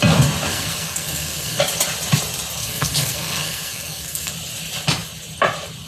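Butter sizzling faintly in a frying pan, with several light taps and scrapes of a metal spatula against the pan and a plate as pieces of French toast are lifted out.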